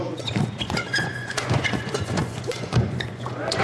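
Badminton rally: sharp racket hits on the shuttlecock at irregular intervals, mixed with players' shoes squeaking and tapping on the court floor.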